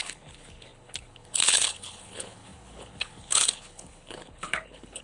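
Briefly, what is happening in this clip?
Close-up crunching of crisp white crackers being bitten and chewed: a long stretch of dense crunching.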